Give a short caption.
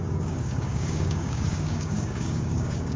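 Steady low rumble of a car engine running as the car rolls slowly.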